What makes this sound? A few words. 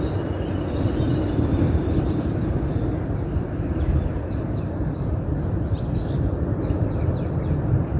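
birds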